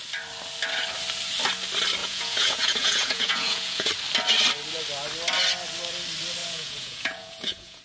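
Chopped onions and green chillies sizzling in hot oil in an aluminium pot, with a metal ladle stirring and scraping against the pot. The sizzle dies down near the end.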